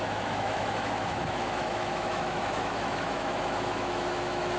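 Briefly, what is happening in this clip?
2012 Bobcat T190 tracked skid loader's turbocharged four-cylinder Kubota diesel running steadily as the machine drives across gravel, with a whine that comes and goes over the engine.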